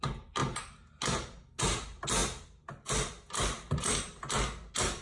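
Repeated hammer blows, about two a second, of one hammer striking a second hammer held against the golf cart's steering knuckle: the two-hammer trick to shock a tapered tie rod end loose. Each blow is a sharp metal-on-metal knock with a short ring.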